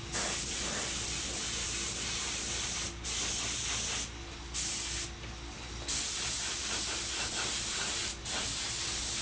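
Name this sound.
spray gun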